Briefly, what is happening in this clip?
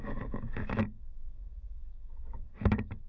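Vehicle driving slowly on a sandy dirt track, heard from inside: a steady low rumble with four loud bouts of clattering and rattling as it jolts over bumps.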